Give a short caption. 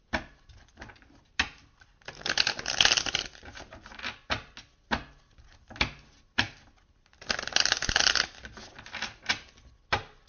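Tarot deck being shuffled by hand.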